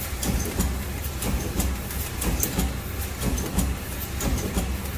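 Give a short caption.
Welded wire mesh machine running: a rhythmic, repeating clatter of the welding heads and wire feed over a steady low hum.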